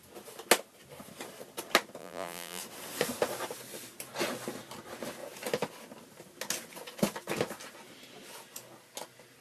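A cardboard laptop box being handled and opened by hand: scattered knocks and taps on the cardboard with scraping of the flaps and packing tape, the sharpest knock about a second in.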